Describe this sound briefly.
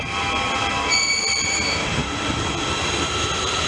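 TrainOSE passenger train pulling away from the platform.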